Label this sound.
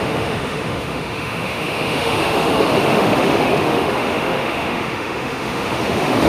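ocean waves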